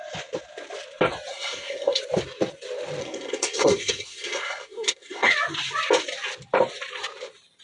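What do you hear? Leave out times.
Wooden spoon stirring and pressing a thick, stiff white porridge in a metal pot, with sharp knocks of the spoon against the pot at irregular intervals.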